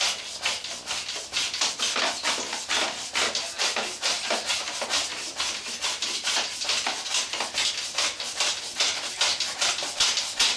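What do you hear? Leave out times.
Sewer inspection camera's push cable being shoved down a 4-inch cast iron drain line, making a run of short rubbing, scraping strokes.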